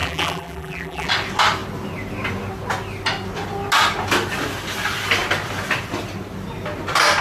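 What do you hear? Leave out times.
Sumika SKM404 aluminium telescopic ladder being extended: a series of metal clicks and clanks as the rail sections slide out and the locking joints snap into place.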